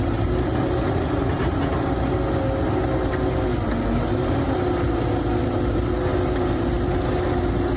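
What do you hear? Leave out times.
Caterpillar 312B excavator's diesel engine running under hydraulic load while it swings, digs and lifts a bucket of soil, the engine note rising and falling with the work.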